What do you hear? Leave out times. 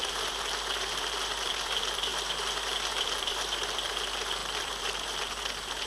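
Crowd of children and adults clapping, a dense patter of many hands that slowly eases off.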